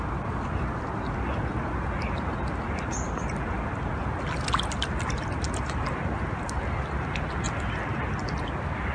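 Two geese dabbling with their bills in shallow water: small splashes, drips and gurgles over a steady hiss, with a sharp click about four and a half seconds in.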